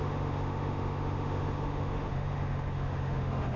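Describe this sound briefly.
Honda RC51's 90-degree V-twin motorcycle engine running at road speed, its pitch rising and falling with the throttle and changing abruptly several times.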